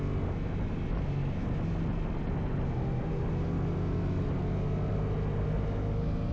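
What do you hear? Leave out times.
Honda NT1100's parallel-twin engine running at highway speed under heavy wind rush on the microphone.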